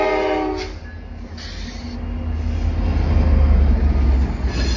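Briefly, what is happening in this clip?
Alaska Railroad freight locomotive horn sounding for the crossing.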